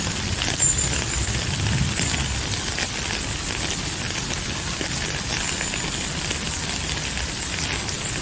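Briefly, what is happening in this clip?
Steady rain falling, a fine even hiss with scattered drop ticks.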